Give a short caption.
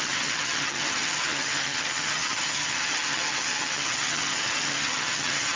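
Sawmill band saw running and cutting through wood slabs fed by hand: a steady, even noise with a faint hum underneath.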